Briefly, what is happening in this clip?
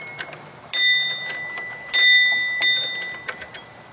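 Playground tube chimes, hanging metal tubes knocked with their ball-ended strikers.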